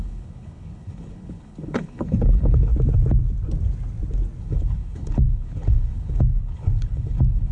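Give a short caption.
Gusty wind buffeting the microphone as a low rumble that surges and eases, with scattered small clicks and knocks of fishing tackle being handled on a kayak.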